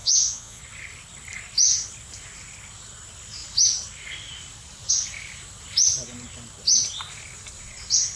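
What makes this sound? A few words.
bird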